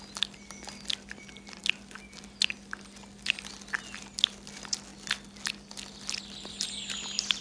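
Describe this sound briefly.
Wasp larvae feeding on balls of chewed insect meat.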